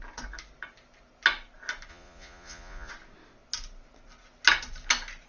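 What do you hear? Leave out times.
Small clicks and knocks of plastic and metal connector parts being handled as the shell of a Neutrik 1/4" TS plug is screwed onto its body and the finished adapter cable is put down.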